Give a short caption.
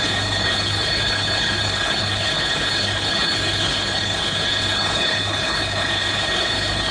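Steady helicopter noise heard from on board the aircraft: a low, pulsing rotor beat under a constant turbine whine.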